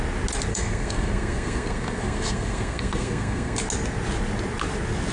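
Scattered clicks and taps on a laptop keyboard and mouse, irregular and some in quick pairs, over a steady low background hum.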